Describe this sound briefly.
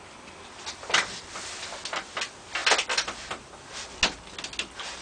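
Mouth and handling noises of someone tasting hot sauce from a spoon. A few isolated clicks come first.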